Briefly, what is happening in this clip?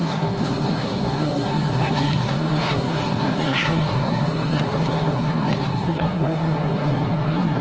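A steady low hum with wind-like noise, and scattered short clicks and rustles as a fabric roof shade is unrolled and its tie-down straps tensioned.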